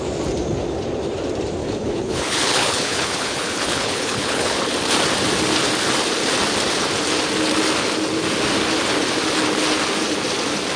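Storm-force wind buffeting the microphone with a low rumble and waves breaking at the harbour mouth; about two seconds in, it switches abruptly to a loud hiss of wind-driven rain lashing a yacht's deck, with a faint steady tone joining in for a few seconds. The sound fades out just before the end.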